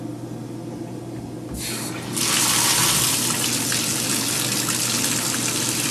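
Water from a bathtub shower's tap turned on, starting with a brief splutter about one and a half seconds in. It then runs as a steady, loud hiss of running water and cuts off suddenly near the end.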